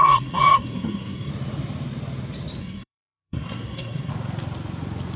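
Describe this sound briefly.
A baby macaque crying.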